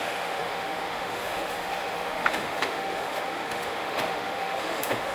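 Steady background hiss with a faint steady hum-like tone and a few light clicks.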